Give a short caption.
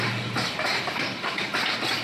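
Freight train of oil tank cars rolling past close by: steel wheels clattering over rail joints.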